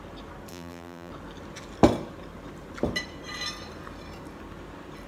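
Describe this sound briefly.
A person eating spicy instant noodles.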